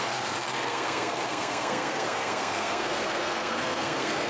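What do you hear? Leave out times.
A field of Thunder Stock dirt-track race cars running hard around the oval, many engines blending into one loud, steady sound.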